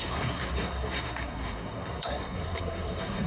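Screwdriver scraping and prying at the masonry where a metal pipe meets a wall, working to free a trapped cat's paw. There are faint scattered clicks and one sharp metallic clink with a short ring about one and a half seconds in.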